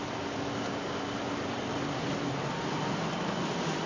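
Triple Mercury Racing 450R outboards on a Hustler 39 Shotgun powerboat running steadily at low speed, over a continuous rush of water.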